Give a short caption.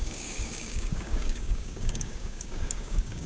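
Mountain bike riding over rough singletrack.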